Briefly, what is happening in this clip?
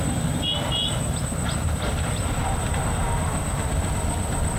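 A distant engine running steadily, its faint hum slowly rising in pitch.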